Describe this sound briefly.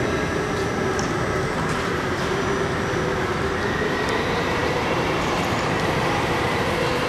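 Electric go-karts running on an indoor track: a steady rolling rumble of tyres and motors with a faint whine that slowly rises and falls in pitch.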